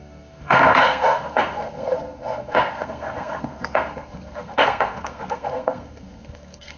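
Small metal wire whisk beating a thick gram-flour batter in a ceramic bowl, its wires clattering and scraping against the bowl in irregular strokes. The strokes begin about half a second in and stop near the end.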